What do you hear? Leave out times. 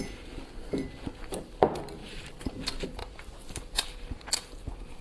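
Close-up eating and handling sounds from crispy fried food on bamboo skewers: irregular crackling, crunching and sharp clicks as the skewers are handled against a plate, dusted with seasoning and bitten.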